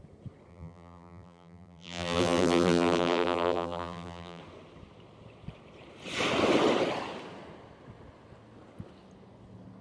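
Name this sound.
surf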